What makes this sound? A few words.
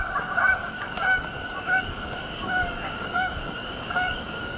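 goose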